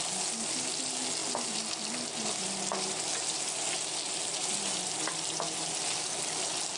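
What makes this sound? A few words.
stir-fry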